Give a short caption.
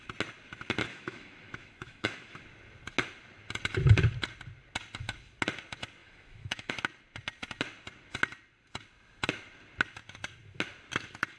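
Fireworks going off at close range: a dense, unbroken run of sharp cracks and pops, with a few heavier booms among them.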